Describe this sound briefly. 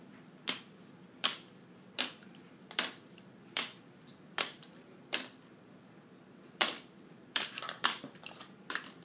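Wax crayons being set down one at a time onto paper plates, making light sharp clicks.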